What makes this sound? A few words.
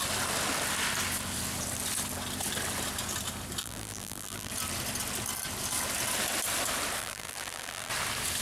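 waves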